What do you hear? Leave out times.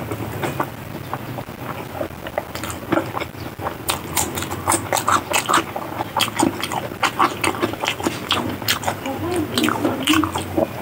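Close-up chewing and crunching of raw cucumber with rice and mutton curry.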